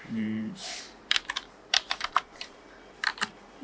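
Keys typed on a computer keyboard: a handful of sharp clicks in three small clusters as a short word is entered.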